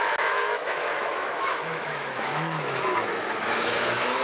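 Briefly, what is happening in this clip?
Hillclimb race cars accelerating hard one after another out of a tight bend, among them a Mitsubishi Lancer Evolution rally car and a BMW M3 race car. Their engines rev up in pitch and drop back at each gear change, several times over, with tyres squealing in the corner.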